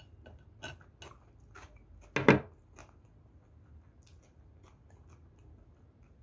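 Mouth sounds of chewing with soft clicks, then a sharp double clack about two and a half seconds in as plastic training chopsticks are set down on the table; faint ticks after.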